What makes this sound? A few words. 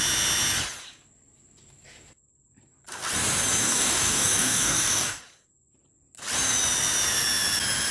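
electric drill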